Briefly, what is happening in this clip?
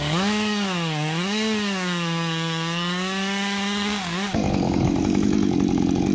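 Two-stroke chainsaw cutting into a tree trunk at full throttle in several passes. Between passes it drops back toward idle, and in one pass the pitch wavers as the chain bogs under load.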